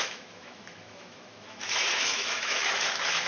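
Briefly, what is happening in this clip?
Plastic wrapping and paper crinkling and rustling in the hands as packaged parts are unwrapped. It comes in irregular bursts.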